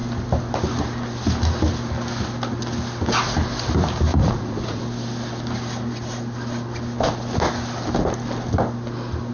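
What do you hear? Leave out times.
Cats pawing, scratching and pushing at a pop-up nylon fabric tunnel, with scattered rustles, scrapes and knocks and the patter of paws on a wooden floor; a few louder knocks stand out. A steady low hum runs underneath.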